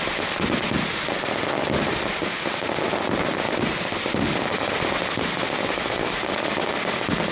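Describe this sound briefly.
Aerial fireworks display. Shells burst with many sharp bangs over a dense, continuous crackling of glittering stars.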